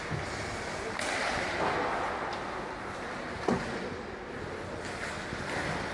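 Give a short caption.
Ice hockey skates scraping and carving across the ice.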